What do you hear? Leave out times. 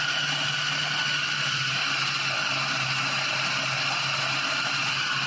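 Electric food chopper running, its blade mincing raw beef.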